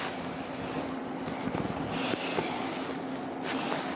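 Chalk scraping on a blackboard as lines are drawn, a few short strokes over a steady hiss of room noise with a low hum.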